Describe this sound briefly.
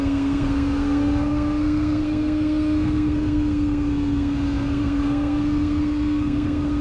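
Kawasaki Ninja ZX-25R's 249 cc inline-four running at high revs under way, its note holding a near-steady pitch.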